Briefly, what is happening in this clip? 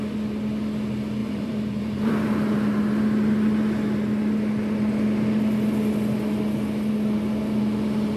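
John Deere 5075E tractor's diesel engine running at steady, constant revs while working a crop sprayer.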